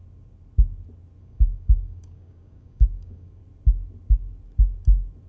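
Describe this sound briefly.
Kick drum recorded through a homemade sub-kick microphone, soloed and played back through a steep low-pass EQ, so only deep, dull thumps remain with the high end cut away. The hits come in an uneven beat, often in quick pairs, about eleven in all.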